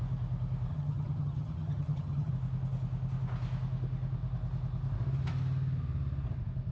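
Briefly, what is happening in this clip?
Honda Rebel 500's parallel-twin engine running at low speed, a steady low drone that shifts slightly in pitch as the throttle changes.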